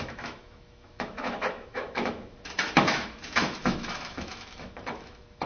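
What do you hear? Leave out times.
Sheet-aluminium cowling panel being fitted onto a turboprop engine nacelle and its Dzus quarter-turn fasteners turned with a hand tool.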